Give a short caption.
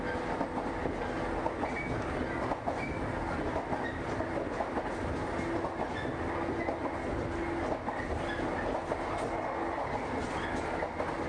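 JR East 115 series electric train running, heard from on board: a steady rumble with a motor and gear whine that rises slowly in pitch as the train gathers speed. Wheels clickety-clack over rail joints.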